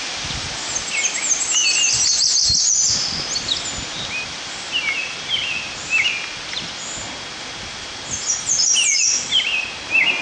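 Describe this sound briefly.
Songbirds singing.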